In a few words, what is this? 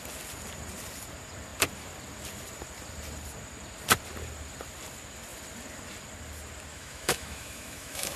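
hoe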